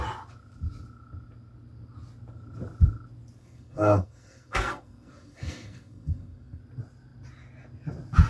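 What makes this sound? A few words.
breathing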